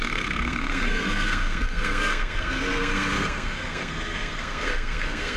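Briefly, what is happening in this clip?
KTM dirt bike engine on the trail, revving up and falling off again several times as the throttle is worked, with wind and trail noise on the bike-mounted camera.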